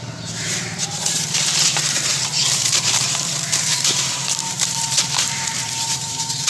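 Dry charcoal cement chunks crunching and crumbling in the hands and dropping into a bowl of water. The sound is a scatter of sharp cracks and gritty crackle.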